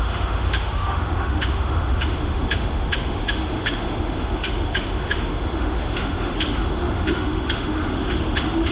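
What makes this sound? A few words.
woodpecker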